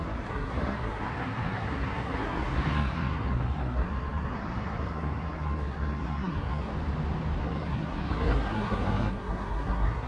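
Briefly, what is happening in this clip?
Steady road traffic on a wide city avenue: a continuous rumble of car engines and tyres that swells now and then as vehicles pass close by.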